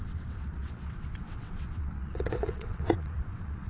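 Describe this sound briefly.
Hand stroking a cat's fur close to the microphone: soft rubbing over a steady low rumble.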